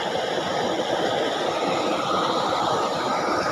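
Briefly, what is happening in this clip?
Steady rushing of water flowing along a shallow, muddy ditch.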